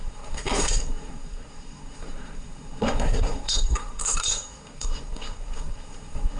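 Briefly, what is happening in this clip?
Steel differential parts clinking and clicking as a ring gear is handled on a limited-slip differential and its bolts are worked in by hand, with irregular sharp metal knocks, a few ringing briefly, over a faint steady hum.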